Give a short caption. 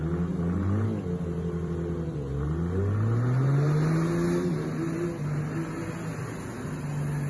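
Off-road 4x4 engine revving hard under load as a stuck Toyota Land Cruiser is winched up out of a ditch.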